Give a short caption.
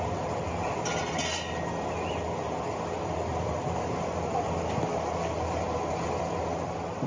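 Steady hum of workshop machinery running.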